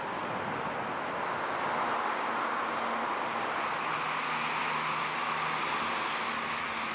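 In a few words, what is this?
jet engine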